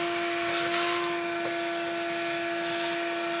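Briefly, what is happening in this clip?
A Ridgid NXT wet/dry shop vac running and sucking ash out of a pellet grill.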